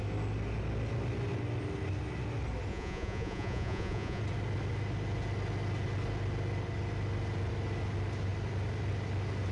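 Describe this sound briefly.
Cabin sound of a Solaris Urbino 12 IV city bus driving: its DAF MX11 diesel engine and Voith four-speed automatic gearbox give a steady low drone, with a thin whine above it.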